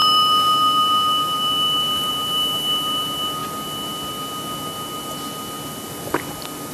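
A meditation bell struck once, ringing with a clear, slowly fading tone that lasts for several seconds; it signals the end of a guided meditation. There is a light knock near the end.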